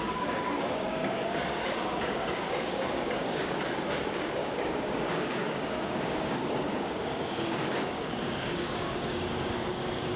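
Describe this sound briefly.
An R142A subway train pulls out of the station and speeds up past the platform, with a steady rumble of cars and wheels on rail.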